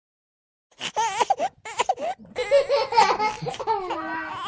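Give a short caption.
High-pitched crying: wavering wails broken by sobbing catches.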